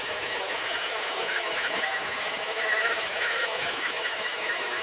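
A 6.5-inch high-speed rotary polisher runs with a foam pad, buffing rubbing compound into an oxidized plastic headlight lens. It gives a steady high whine whose pitch wavers slightly as the pad is pressed and moved across the lens.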